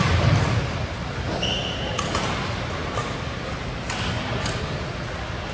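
Badminton rally: a string of sharp racket hits on the shuttlecock, roughly half a second to a second apart, with a short squeak of court shoes about two seconds in. A low thump sounds at the start.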